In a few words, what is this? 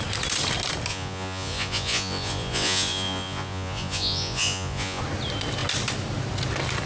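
tent poles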